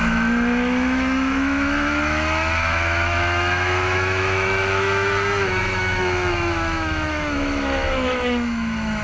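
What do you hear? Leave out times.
BMW S1000RR inline-four racing engine through an Akrapovic exhaust, heard on board the bike under race riding.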